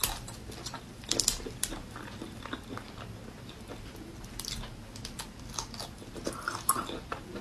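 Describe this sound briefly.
Raw marinated shrimp being pulled apart and peeled by hand, the shells giving irregular crackles and clicks, mixed with close-up chewing.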